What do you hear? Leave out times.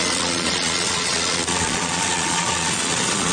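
GOLDFIST carpet washing machine running.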